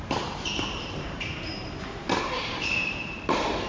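Tennis ball being struck by rackets in a rally: three sharp hits, one to two seconds apart.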